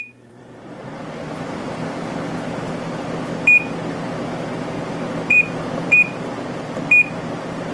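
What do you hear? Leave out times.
Samsung 10,200 BTU window air conditioner switched on.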